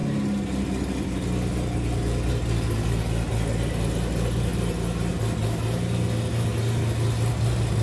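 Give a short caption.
Jaguar E-Type 3.8-litre XK twin-cam straight-six, fed by triple SU carburettors, running steadily on an engine test stand.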